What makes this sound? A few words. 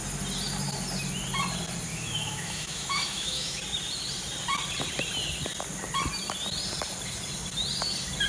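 bird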